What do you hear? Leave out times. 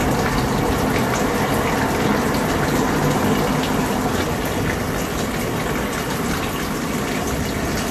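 Tap water running steadily.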